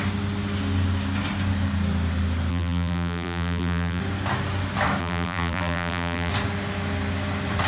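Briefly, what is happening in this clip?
Caterpillar 330D hydraulic excavator's diesel engine running steadily under load, with scattered crashes and clatters of broken concrete block and brick as its bucket tears into a masonry wall.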